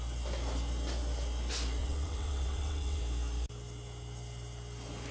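Low, steady electrical hum with a faint tick about two seconds in. The hum drops suddenly a little before four seconds in and carries on more quietly.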